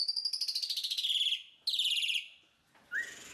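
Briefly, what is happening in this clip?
Caged Asian pied starling singing.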